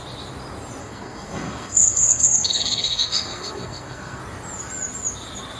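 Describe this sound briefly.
Common kingfisher calls.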